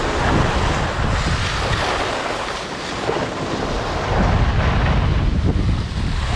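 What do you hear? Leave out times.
Wind rushing over the microphone of a camera worn by a moving skier, with the hiss and scrape of skis sliding and carving on groomed snow, swelling and fading with each turn.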